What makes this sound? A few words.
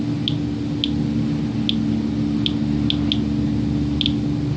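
Geiger counter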